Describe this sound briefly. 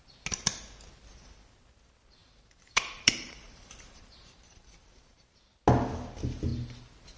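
Large plastic building bricks and marble-run track pieces being handled and pressed together.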